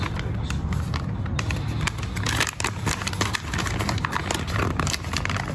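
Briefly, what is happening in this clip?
Brown paper bag rustling and crinkling as it is unfolded and opened by hand.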